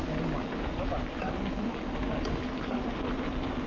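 Steady crackling hiss of a car on the move, over a low rumble, with a few sharp ticks about a second and a half and two and a half seconds in.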